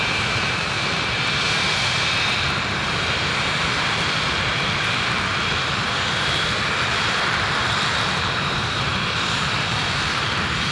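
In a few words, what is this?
jet engine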